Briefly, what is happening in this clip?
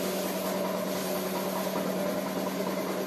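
Small tank-mounted piston air compressor running steadily, a constant hum with a hiss of air above it, supplying a paint spray gun.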